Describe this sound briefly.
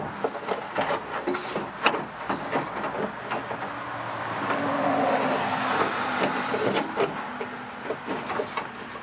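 The front door latch assembly of a 2005–2010 Honda Odyssey being worked back into the door's sheet-metal cavity: repeated clicks and knocks of metal parts against the door, over a continuous noise.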